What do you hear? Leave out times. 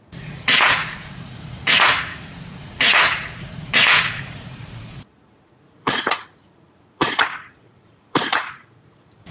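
Wolverine MTW HPA airsoft rifle fired semi-automatically.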